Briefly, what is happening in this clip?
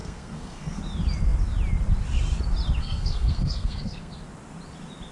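Birds calling: a few downward-sliding whistles.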